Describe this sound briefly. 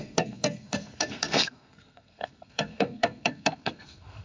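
Hammer blows on a metal tool held against a John Deere tractor's front wheel hub.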